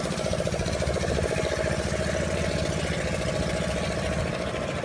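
Small boat engine running steadily, with a fast, even pulse.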